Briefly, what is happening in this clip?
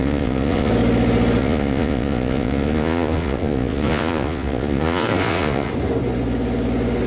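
Turbocharged Subaru WRX flat-four engine running on its first start after the swap.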